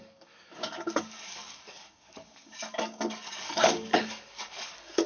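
A series of hard knocks and clatters as an EcoFlow PowerOcean battery module is lowered and seated onto its base, with the loudest knock about four seconds in.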